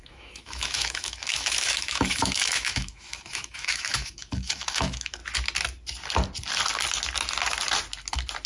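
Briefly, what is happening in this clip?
Baking parchment paper crinkling and rustling as hands pull apart and shift cut protein bars on it, with a few sharper crackles.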